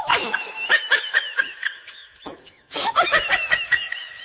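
High-pitched laughter and snickering in quick bursts. It dies away about two seconds in and starts up again about a second later.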